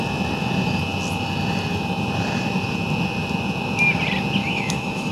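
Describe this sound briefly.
Steady low rumble of outdoor background noise.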